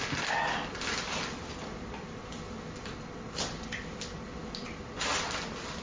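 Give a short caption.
Thin plastic bag crinkling and hard-coated wasabi peanuts clicking together as they are picked out of it by hand.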